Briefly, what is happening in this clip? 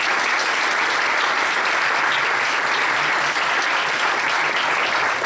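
Audience applauding.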